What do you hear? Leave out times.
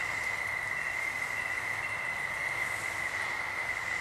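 Crickets trilling: one steady, unbroken high trill over a hiss, with fainter short chirps coming and going.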